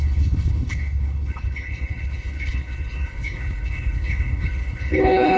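Diesel locomotive horn sounding a loud multi-note chord, starting abruptly about four and a half seconds in, over the low rumble of the approaching train, with the grade-crossing bell ringing.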